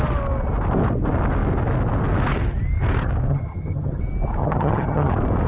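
Wind rushing over the microphone in paraglider flight, with a flight variometer sounding short high beeps that come more often in the second half, one of them rising in pitch: its climb tone, the sign of rising air.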